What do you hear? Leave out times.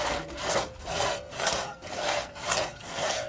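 Two-man crosscut saw cutting through a log.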